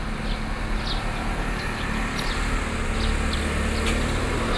中山區行政里, Taipei City - Morning at the corner
Morning at the corner, Traffic Sound, Birds singing
Binaural recordings